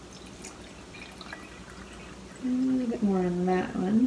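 Water being poured from a glass pitcher into a glass: faint trickling with small drips and splashes. From about two and a half seconds in, a woman's wordless voice sounds over it and is the loudest thing.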